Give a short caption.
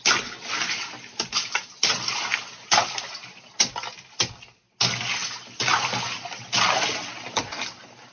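Icy water sloshing and chunks of ice knocking and clinking as a wooden paddle stirs and breaks up the ice in a chest-freezer ice bath.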